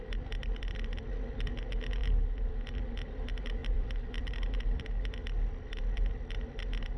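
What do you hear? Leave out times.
Riding noise of a road bicycle picked up by a camera mounted on the bike: low wind rumble on the microphone, with rapid clicking and rattling from the bike and road at low climbing speed.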